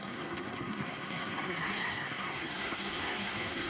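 Seafood soy sauce poured into a small saucepan of hot oil with fried ginger and spring onion, sizzling and bubbling as it comes to a boil, growing a little louder partway through.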